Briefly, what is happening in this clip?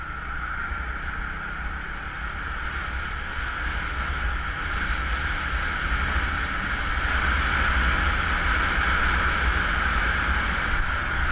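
Rushing wind and road rumble on a moving Honda CBR motorcycle.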